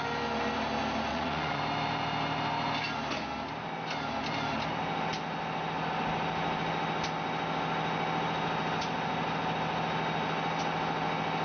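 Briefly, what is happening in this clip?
Diesel engine of a 1989 Unimog FLU419 SEE tractor running steadily, its note shifting a few times as the load changes.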